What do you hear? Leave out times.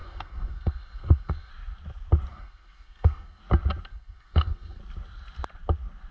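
Footsteps on dry fallen leaves and undergrowth: an uneven run of short rustling steps.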